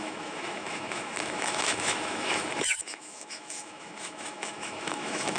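Baby European hedgehogs scratching and rustling against each other, then one hoglet gives a single short, very high-pitched peep, falling in pitch, about two and a half seconds in.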